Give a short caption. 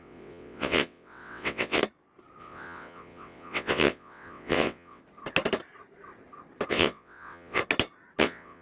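Wood-carving chisel being struck to drive it into the wood.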